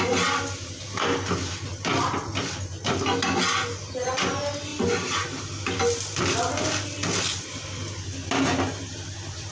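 Long metal spatula scraping, pressing and tapping on a black griddle (tawa) and a frying pan as stuffed parathas cook, with sizzling; a sharp clatter about eight seconds in as the spatula is set down on the steel stovetop.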